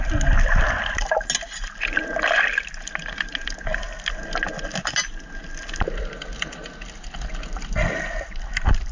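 Underwater sound picked up by a camera in a waterproof housing: low water and bubble noise with scattered sharp clicks.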